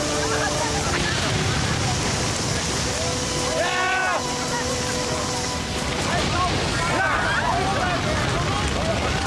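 Fire hoses spraying water onto a burning house, a steady rushing noise, with indistinct shouts from people nearby, one loud shout about three and a half seconds in.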